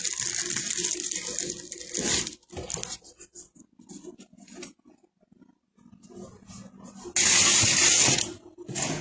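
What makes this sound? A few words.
aluminium foil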